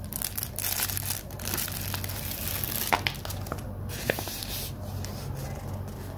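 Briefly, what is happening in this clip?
Plastic packaging crinkling and rustling in the hands as a toy-lollipop wrapper is opened and a sticker sheet in a clear plastic sleeve is handled, with scattered sharp clicks and crackles over a steady low hum.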